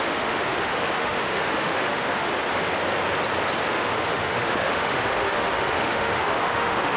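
Steady rushing of a river flowing through a rocky riffle, a little louder toward the end.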